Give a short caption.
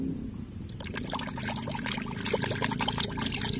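Water splashing and sloshing in a black tub of pesticide spray mix, in two bouts.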